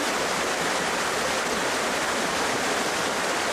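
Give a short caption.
River water running over rocks: a steady rush of flowing water.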